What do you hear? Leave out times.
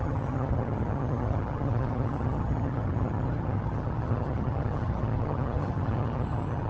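Steady low rumble and noise of a moving aerial tramway cabin, heard from inside the cabin.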